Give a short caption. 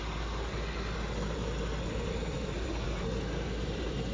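Abrasive grit blasting: a hand-held blast nozzle firing compressed air and grit onto a steel truck chassis, stripping paint and rust.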